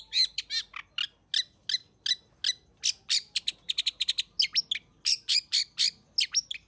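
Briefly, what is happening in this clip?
Long-tailed shrike (cendet) singing hard.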